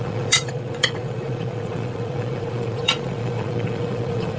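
A spoon clicking against a bowl while eating: three short clinks, the loudest about half a second and three seconds in, over a steady faint hum.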